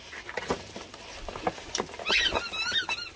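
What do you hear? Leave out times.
Rustling and crinkling of a padded paper mailer being handled and opened.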